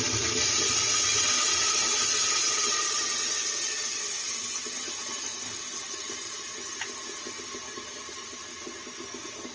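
Tomato puree sizzling in hot oil in an aluminium pressure cooker: a loud hiss at first that dies away steadily over about ten seconds.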